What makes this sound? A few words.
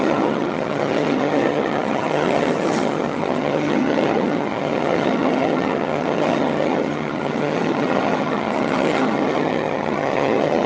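steam train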